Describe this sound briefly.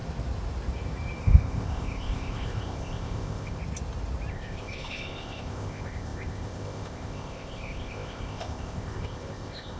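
Wild turkey toms in strut gobbling, against a background of other birds.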